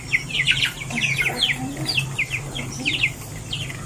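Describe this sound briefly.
A flock of chickens calling while crowding to be hand-fed: a steady stream of rapid, high, falling peeps with a few lower clucks, over a steady low hum.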